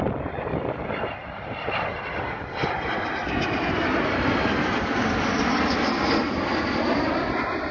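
Jet noise from an Avro Vulcan delta-wing bomber and a smaller escort jet flying past: a loud, steady rush whose pitch slowly falls as they pass.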